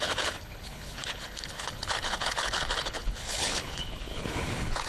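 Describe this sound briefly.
A plastic seed packet crinkling and rustling as it is handled.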